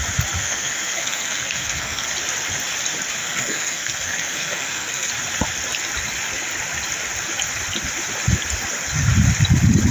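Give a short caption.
Creek water flowing steadily, a constant hiss of running water. A few brief low rumbles break in.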